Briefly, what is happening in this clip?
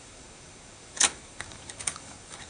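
Keys of a Microsoft computer keyboard clicking as cleaning gel is pressed down onto them.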